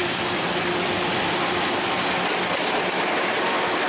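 Diesel locomotive at the head of a train passing close by: its engine runs with a steady low hum over the noise of the wheels on the rails, growing slightly louder as it comes alongside.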